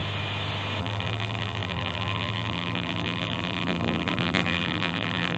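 Passenger lift car travelling with a steady mechanical hum and rumble as it reaches its floor. A faint higher tone and a few clicks come about four and a half seconds in.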